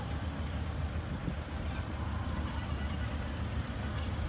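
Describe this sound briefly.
Low, steady rumble of vehicles driving slowly past.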